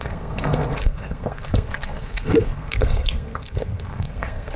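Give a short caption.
Two people biting into and chewing momos close to a microphone: soft wet chewing and small mouth clicks throughout, with a few brief louder sounds now and then.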